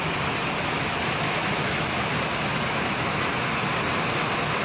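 Steady rushing noise of bus and road traffic moving past, an even hiss with no horn and no change in loudness.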